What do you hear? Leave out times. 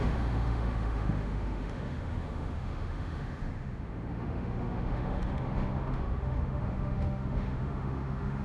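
Car engine and city traffic recorded from a moving car: a steady low engine hum that shifts in pitch as the car speeds up and slows, with other vehicles passing.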